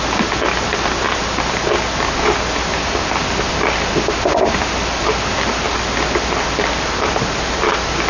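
Whole roasted coffee beans being crunched and chewed in the mouth: irregular short crisp cracks and clicks, with a brief louder sound about four and a half seconds in.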